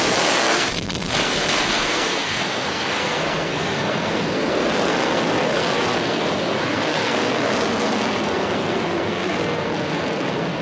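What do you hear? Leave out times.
F-35B's Pratt & Whitney F135 jet engine running loud on a ship's flight deck, with abrupt changes where shots are cut together.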